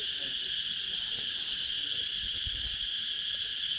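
Steady, high-pitched insect chorus, an unbroken shrill chirring.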